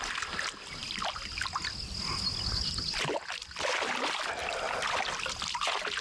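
A hooked bass thrashing at the surface beside a kayak, splashing in repeated short bursts. The biggest splashes come a little past halfway.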